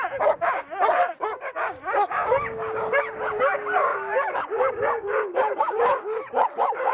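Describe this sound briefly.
A team of harnessed sled dogs barking, yipping and yelping all together, many voices overlapping without a break.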